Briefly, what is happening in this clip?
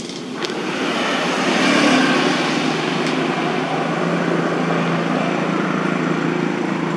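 Motor vehicle engine passing by.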